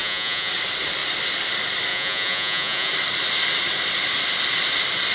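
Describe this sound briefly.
Cog railway steam locomotive venting steam from the valves beneath its cylinders: a steady hiss that grows a little louder.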